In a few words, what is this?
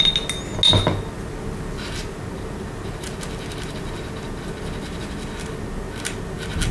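glass jar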